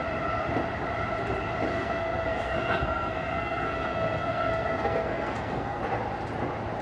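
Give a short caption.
E233-series electric commuter train running along the line, heard from on board: a steady whine with clicks of the wheels over rail joints.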